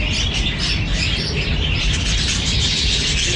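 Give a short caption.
A flock of budgerigars in an aviary chattering continuously, many overlapping chirps and warbles at once.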